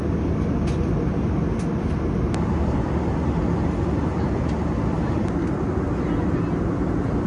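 Steady cabin noise of a jet airliner in flight: the even, low rushing of the engines and the airflow past the fuselage heard from a seat by the window.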